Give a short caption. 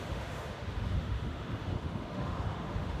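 Engine of an Allis-Chalmers Pug utility vehicle running as it tows a trailer through flood water, with wind buffeting the microphone.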